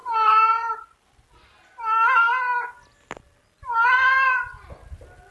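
Domestic cat meowing three times, each meow long and drawn out, spaced about two seconds apart.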